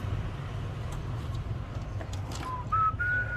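A person whistling a tune: a few clear held notes, stepping up in pitch, starting about two and a half seconds in. Before that only a steady low hum and a few faint clicks are heard.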